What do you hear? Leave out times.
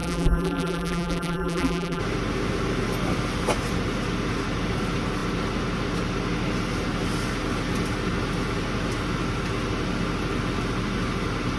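Steady machine drone with a constant low hum, unchanging throughout.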